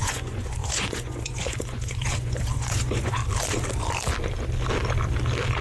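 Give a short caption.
Close-up mouth sounds of a person eating tteokbokki and fried seaweed rolls: dense, irregular crunching and chewing.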